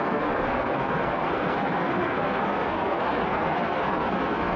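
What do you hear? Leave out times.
River current rushing steadily over a shallow, rippling stretch: a continuous even wash of flowing water.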